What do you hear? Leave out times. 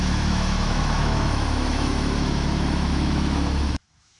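Steady machine hum with a thin high whine.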